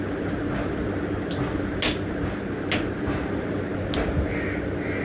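Steel spoon stirring and scraping semolina as it roasts in ghee in a steel kadai, with a scattering of sharp clicks of the spoon against the pan, the loudest about one and a half seconds in.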